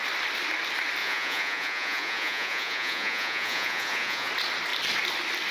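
Dense, steady applause, many claps blending into one unbroken sound.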